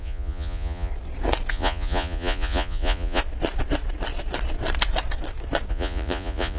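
A metal spoon scooping through a glass dish of dry black sesame seeds, close-miked: a dense run of quick, dry, irregular crackles that thickens after about a second and a half, over a steady low hum.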